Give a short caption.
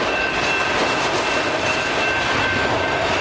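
Autorack freight cars rolling past: continuous wheel-on-rail noise.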